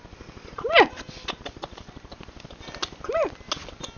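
A woman's voice giving two short, high-pitched calls that rise and fall, coaxing a pet, with a few light clicks and rustles in between.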